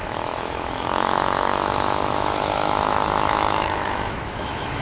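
Motor vehicle engine drone swelling about a second in and fading near four seconds, heard from a moving motorcycle over steady wind and road rush.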